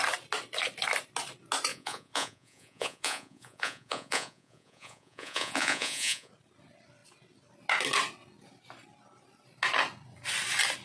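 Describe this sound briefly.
A kitchen utensil scraping, clicking and knocking irregularly against plastic bowls and plates as food is handled, over a faint low hum.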